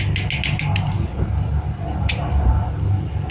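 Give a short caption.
Plastic clicks and rattles as the toy's infrared remote is handled.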